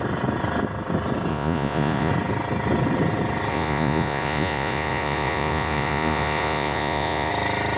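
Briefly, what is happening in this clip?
A small engine aboard an outrigger fishing boat, running steadily at one constant speed with a fast, even pulse.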